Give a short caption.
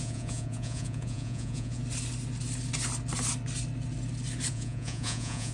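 Sliced onions going into a nonstick frying pan of warming oil.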